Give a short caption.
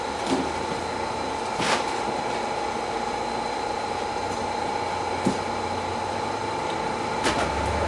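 Steady mechanical hum with a constant tone, broken by several sharp knocks spread through it.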